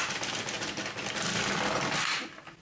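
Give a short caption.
Silver Reed LK150 knitting machine carriage pushed across the plastic needle bed to knit one row: a steady clattering rattle with a couple of sharp clicks.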